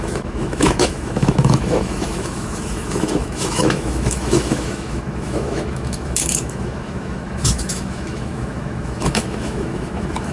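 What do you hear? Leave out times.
Scissors cutting into a taped cardboard parcel.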